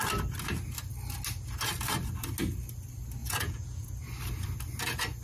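Irregular light clicks and metallic taps of hands refitting ABS brake lines and their clips in a pickup truck's front suspension, over a steady low hum.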